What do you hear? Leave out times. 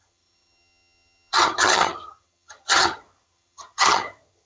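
Rabbit crunching a piece of dry bread.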